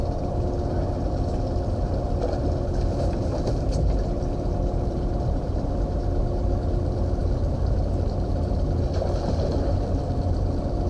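Small outboard motor idling steadily on a fishing boat, a low, even hum, with a brief knock about four seconds in.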